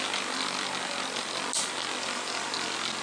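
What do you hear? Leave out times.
Two metal-wheeled Beyblade spinning tops, Lightning L-Drago and Meteo L-Drago, whirring steadily on a plastic stadium floor, with sharp clacks of contact now and then.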